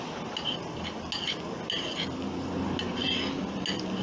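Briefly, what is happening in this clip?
Irregular sharp clicks and taps of a utensil against a plate and frying pan as chopped garlic is scraped from the plate into the pan, about ten in all.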